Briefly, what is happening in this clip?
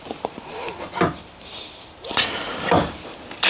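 Ryobi cordless drill spinning a homemade counterbore cutter to cut a counterbore in a bolt hole of a cast-iron flange.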